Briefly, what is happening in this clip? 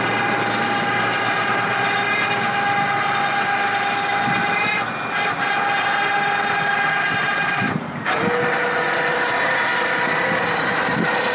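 A 12-volt electric winch motor whining in several runs, with brief pauses and a shift in pitch between runs.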